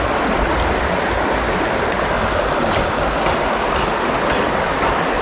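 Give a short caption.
Shallow rocky river running steadily over stones.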